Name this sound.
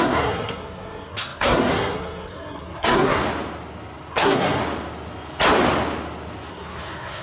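gunshot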